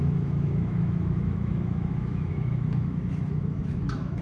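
A steady low mechanical hum, slowly fading, with a few faint clicks about three and four seconds in.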